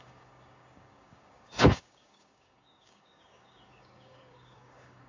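A single brief, loud thump about one and a half seconds in, with faint bird chirps after it.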